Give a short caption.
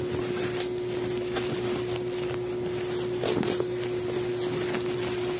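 A steady hum, with scattered knocks and rustles from cloth and a parcel being handled close to the phone's microphone.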